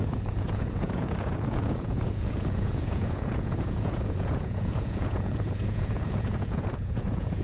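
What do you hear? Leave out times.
Wind buffeting the microphone over the steady drone of a Honda Africa Twin's parallel-twin engine, holding an even speed.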